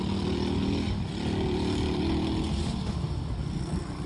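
Small ATV engine running and revving, its pitch dipping about a second in, climbing again, then falling away near the end.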